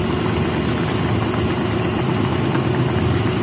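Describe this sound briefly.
Pork and chicken adobo in coconut-milk sauce boiling in a wok: a steady bubbling simmer with a low rumble.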